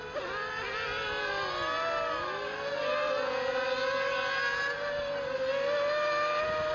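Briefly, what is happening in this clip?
Quadcopter's Racerstar BR2205 2600KV brushless motors and propellers whining in a hover.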